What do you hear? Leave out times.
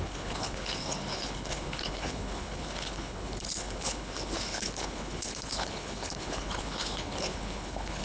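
Close-miked chewing of fried rice and corned beef eaten by hand, with irregular wet mouth clicks and smacks throughout.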